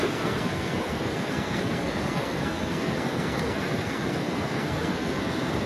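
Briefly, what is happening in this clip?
Steady rush of flowing river water.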